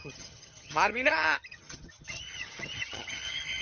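A man's drawn-out, rising vocal call about a second in, followed by a series of short, high whistling calls from a large brown bird of prey, the last one held longer as the bird lands on his head.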